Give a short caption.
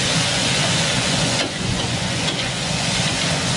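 Chicken and onion sizzling in a steel wok as a metal spatula stirs and scrapes them, with a steady hiss and several sharp clinks of the spatula on the wok.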